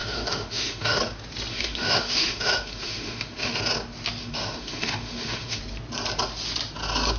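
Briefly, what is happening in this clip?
Scissors cutting through a paper pattern along a curved line.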